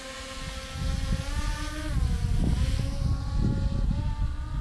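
Yuneec Mantis Q quadcopter's propellers buzzing as it hovers just after takeoff: a steady multi-tone hum whose pitch dips slightly about two seconds in. Wind on the microphone adds a low rumble underneath.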